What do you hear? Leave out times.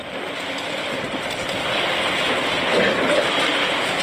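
Caterpillar excavators demolishing a concrete motorway bridge: diesel engines running under load amid a continuous clatter of breaking concrete and debris, with a few sharper knocks.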